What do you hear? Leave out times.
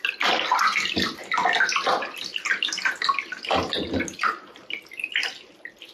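Tap water running steadily into a water-filled sink.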